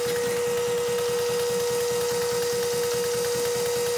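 A Steptoe machine tool running steadily, its motor and drive giving a constant hum with a steady mid-pitched whine over a fast low pulsing.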